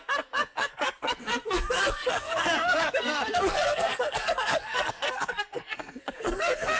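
Hearty laughter: a fast run of short repeated 'ha' bursts, easing briefly about five and a half seconds in before picking up again.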